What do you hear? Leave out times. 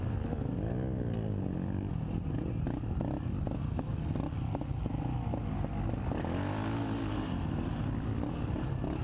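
KTM 450 XC quad's single-cylinder four-stroke engine under race throttle, revving up and falling back again and again as the rider accelerates and backs off over the dirt track.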